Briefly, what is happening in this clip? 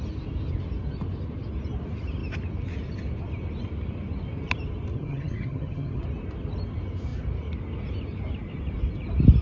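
Steady outdoor wind rumble on the microphone, with faint, scattered bird chirps.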